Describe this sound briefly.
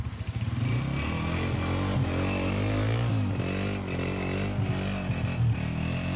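Honda CG125's single-cylinder four-stroke engine running, its throttle blipped again and again so the pitch rises and falls.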